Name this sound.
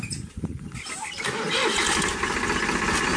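tractor engine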